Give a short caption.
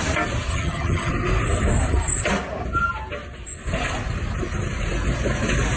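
Heavy earthmoving machinery working: a steady noisy rumble with scattered knocks.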